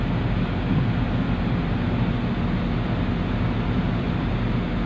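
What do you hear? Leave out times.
Steady low drone of a small passenger ferry's engine under way, heard from inside its cabin, with an even hiss of water rushing along the hull.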